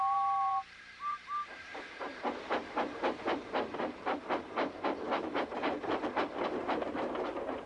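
Steam locomotive whistle sounding one long two-note blast, then two short toots. A steady chuffing follows, about four chuffs a second, rising in level as the engine gets under way.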